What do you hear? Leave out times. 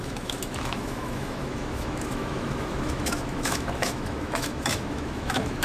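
Knife filleting a large yellowtail on a plastic cutting board.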